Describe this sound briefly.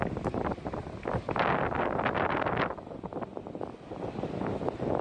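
Wind buffeting a phone's microphone.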